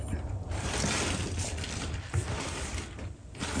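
A leather shoulder bag being handled and shifted on a table: scuffing and rustling with a few light clicks.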